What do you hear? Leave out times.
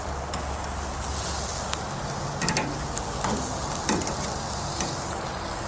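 Lamb shoulder chops sizzling as they sear on a charcoal grill grate, a steady frying hiss. Metal tongs click and scrape against the steel grate a handful of times as the chops are moved.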